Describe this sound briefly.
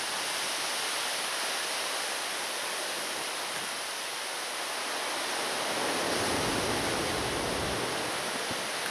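Strong wind blowing steadily.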